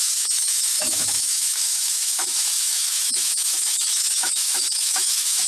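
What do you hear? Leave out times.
Cubed liver sizzling as it sears in a very hot non-stick frying pan, stirred now and then with a wooden spatula that scrapes and knocks against the pan.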